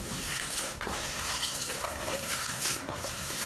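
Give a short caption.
Hands squishing and kneading a moist mashed beef-and-dal kabab mixture in a plastic bowl, with soft wet smacks and small clicks.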